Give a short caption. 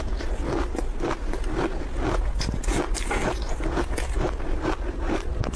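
Ice chunks coated in matcha powder being bitten and chewed: a dense, irregular run of sharp crunching cracks.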